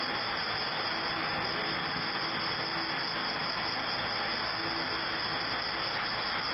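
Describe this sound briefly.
Crickets chirping steadily in a continuous high trill over faint background hiss.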